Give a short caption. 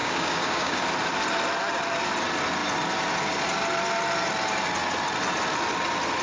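Kubota DC-105X combine harvester's diesel engine running steadily under load as the tracked machine works to climb out of deep mud, its pitch wavering slightly up and down.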